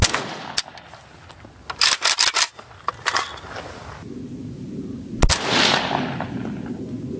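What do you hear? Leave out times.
AK-pattern rifle firing.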